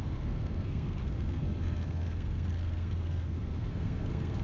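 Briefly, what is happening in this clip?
Boeing 777-300ER's GE90 jet engines at takeoff power, heard from inside the cabin as a loud, steady rumble.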